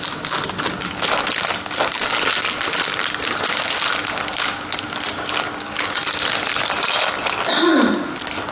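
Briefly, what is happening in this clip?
Thin clear plastic parts bags crinkling as they are handled and pulled open, with a few sharp clicks.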